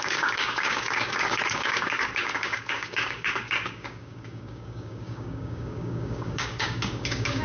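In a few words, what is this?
applause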